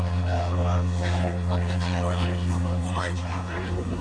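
A boat's engine droning steadily at a low pitch, with people talking over it.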